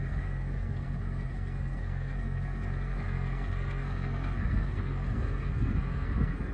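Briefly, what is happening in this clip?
School bus engine idling steadily.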